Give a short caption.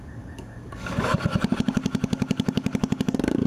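Honda Ruckus scooter engine running through its original super-short exhaust with no silencer.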